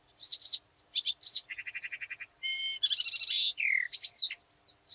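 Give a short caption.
Blyth's reed warbler singing: short phrases, each note repeated several times before it moves to the next, mixed with buzzy rattles.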